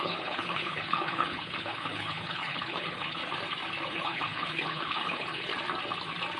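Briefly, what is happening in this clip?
Aquarium water rushing and bubbling steadily, the sound of a tank's filter outflow and aeration heard close to the glass.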